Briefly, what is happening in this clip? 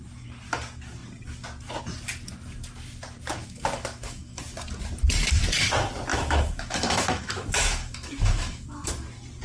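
Die-cast metal toy cars and a toy helicopter handled in a plastic storage box: irregular small clicks and knocks.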